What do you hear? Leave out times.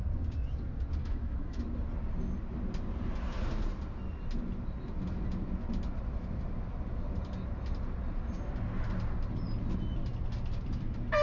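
Volvo B11R coach's six-cylinder diesel engine running steadily under way, with a constant low road rumble.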